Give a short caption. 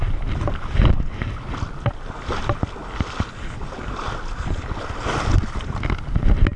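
A person wading through water, with irregular splashing and sloshing close to the microphone and a few louder splashes.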